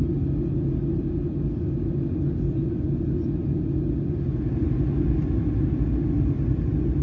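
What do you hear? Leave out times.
Steady low rumble of a Boeing 737-900ER in flight, heard inside the cabin: engine and airflow noise during the descent.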